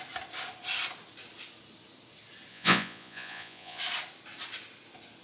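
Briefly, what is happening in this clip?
Arepas sizzling in a little oil in a nonstick frying pan, with scattered light clicks and scrapes of a slotted spatula working them in the pan.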